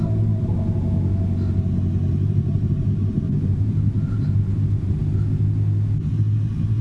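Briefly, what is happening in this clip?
A steady, loud low rumble with a few faint ticks over it.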